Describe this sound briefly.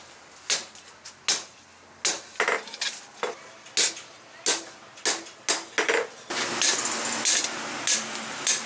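Hand hammer striking red-hot steel rebar on an anvil while forging a cleaver blade.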